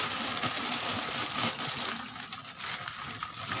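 Black plastic bag crinkling and rustling as long beans are shaken out of it into a bucket, with the beans rustling against each other.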